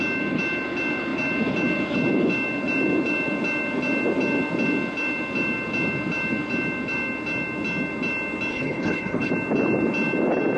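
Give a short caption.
Canadian Pacific freight train approaching with its locomotive bell ringing steadily over the rumble of diesel engines and wheels.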